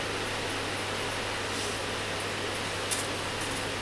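Steady room noise with a constant low hum, of the kind a running fan or air-conditioning unit makes, with light cloth rustling about three seconds in as a cotton lawn dupatta is unfolded.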